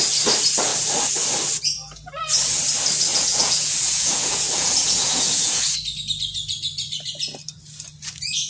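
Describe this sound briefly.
Gravity-feed air spray gun hissing as it sprays a coat of epoxy primer.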